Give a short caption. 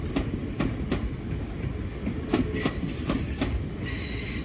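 Two coupled Class 350 Desiro electric multiple units pulling out over pointwork: wheels rumbling and clicking at a steady rate over rail joints and points.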